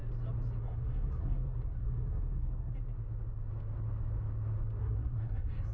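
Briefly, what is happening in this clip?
Austin Allegro 1500 estate cruising at motorway speed: a steady, loud low engine and road drone.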